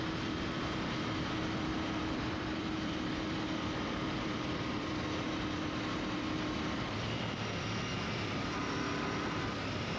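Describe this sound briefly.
Royal Enfield Interceptor 650's parallel-twin engine running at a steady cruise under a loud rush of wind noise.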